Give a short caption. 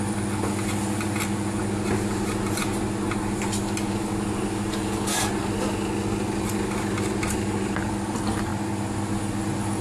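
Steady mechanical hum of a small electric motor or fan.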